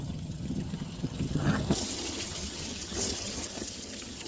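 Hiking boots crunching and scuffing on loose sandy gravel on a downhill trail, with wind rumbling on the microphone for about the first two seconds.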